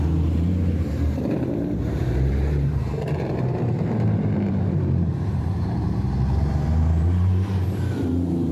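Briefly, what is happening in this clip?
Diesel engines of semi trucks running as the big rigs drive past one after another at low speed, their engine notes rising and falling as each passes.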